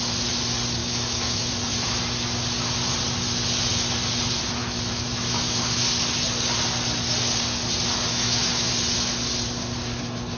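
Steady hiss with a low electrical hum underneath, and no other distinct sound.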